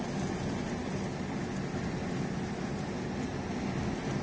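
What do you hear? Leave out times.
Steady drone inside the cab of a semi truck at highway speed: engine hum mixed with road and wind noise.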